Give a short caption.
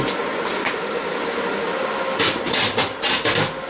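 Scattered sharp clicks and knocks over a steady faint hum.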